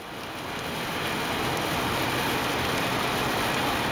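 Steady road and wind noise from a car moving at highway speed, swelling up over the first second and then holding even.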